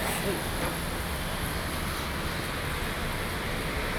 Puxin, Taoyuan - Intersection
in front of the Convenience store, traffic noise, Sony PCM D50+ Soundman OKM II
Yangmei City, Taoyuan County, Taiwan, 14 August 2013